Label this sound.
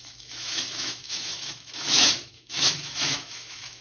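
plastic packaging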